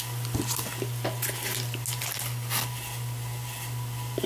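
Plastic comic-book bag crinkling and crackling in short, scattered bursts as a bagged comic is handled and propped up, over a steady low hum.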